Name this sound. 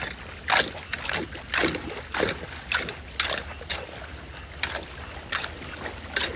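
drain water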